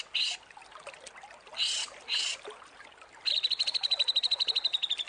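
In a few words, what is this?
bulbul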